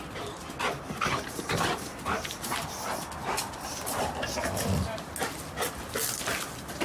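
A Rottweiler at play, breathing hard, with irregular clicks, scuffs and knocks of steps running through.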